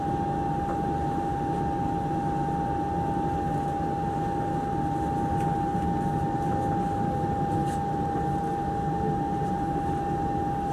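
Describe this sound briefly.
Steady interior noise of an MRT train carriage.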